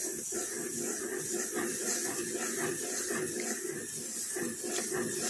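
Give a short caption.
Pencil sketching on paper clipped to a clipboard.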